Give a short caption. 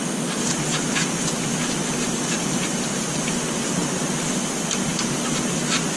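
A few faint clicks and taps as connecting rod caps and nuts are fitted by hand at the crankshaft of a Detroit 353T engine block.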